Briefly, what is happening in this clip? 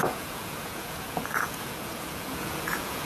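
Glass vases clinking and tapping against one another and the wooden tabletop as rose stems are set in them: several short sharp taps.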